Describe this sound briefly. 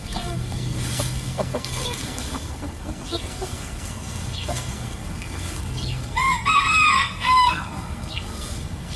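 A flock of chickens foraging with scattered soft clucks.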